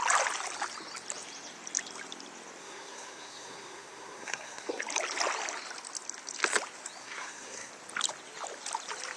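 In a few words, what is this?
kayak paddle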